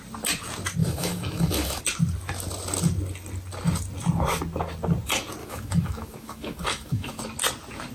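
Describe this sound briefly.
A person chewing and biting food close to a microphone, with scattered short crunches and clicks.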